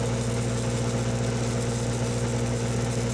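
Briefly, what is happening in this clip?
Engine-driven welding machine running steadily.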